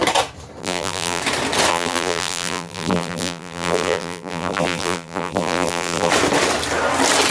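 Cardboard LEGO set box being opened at one end and its sealed plastic bags of bricks pulled out, the bags crinkling and rustling with bricks clicking inside. There is a sharp click about three seconds in.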